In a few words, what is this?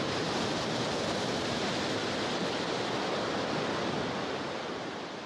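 sea waves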